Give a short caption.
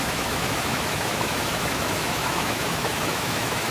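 Small forest stream running steadily over rock cascades, an even rushing of water.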